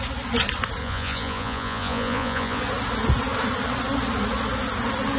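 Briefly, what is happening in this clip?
A dense mass of honey bees buzzing in a steady, continuous hum as the colony is moved into a hive box.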